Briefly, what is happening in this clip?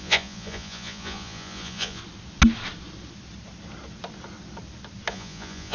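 Scattered sharp clicks and taps from small parts of a Singer Heavy Duty sewing machine's bobbin area being fitted by hand.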